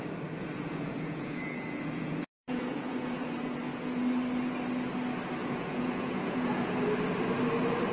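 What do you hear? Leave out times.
Madrid Metro Serie 5000 electric train running into and through an underground station: steady wheel and motor noise, with a motor whine that falls in pitch as it slows along the platform.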